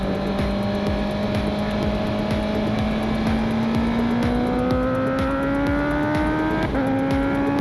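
Honda CB650R's inline-four with a full Akrapovič exhaust pulling hard under acceleration. Its pitch climbs steadily, drops at an upshift about six and a half seconds in, then climbs again, over wind noise.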